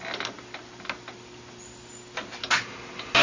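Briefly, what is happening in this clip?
Small metal lathe running in three spells, its motor humming steadily, each start and stop sudden.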